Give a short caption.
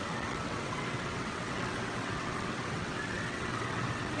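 Steady wash of pool water noise with faint, echoing distant voices in an indoor water park.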